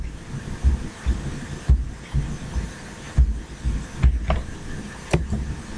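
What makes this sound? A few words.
mouse click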